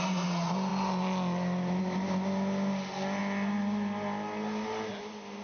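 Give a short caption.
Rally car engine at high revs, accelerating hard through a bend and changing gear, its note climbing and dropping at each shift, with several abrupt jumps in the sound.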